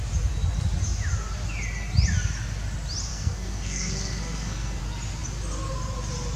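Small birds calling in short, quick chirps that slide sharply downward in pitch, several a second for a few seconds, over a low steady outdoor rumble. A brief low thump comes about one and a half seconds in.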